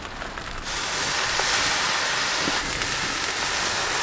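Water squirted from a squeeze bottle onto a hot flat-top griddle, sizzling and hissing into steam. The hiss starts suddenly about a second in and carries on steadily.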